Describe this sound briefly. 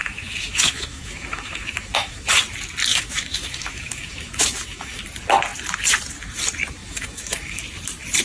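Slime being mixed and worked by hand, giving faint, irregular crackles and sharp little clicks.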